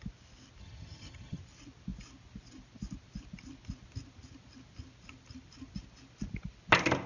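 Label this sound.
clay pot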